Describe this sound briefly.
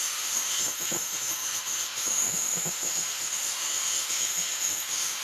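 Handheld angle grinder running and grinding down a small chrome trim piece held against it, a steady rough grinding noise with a high whine.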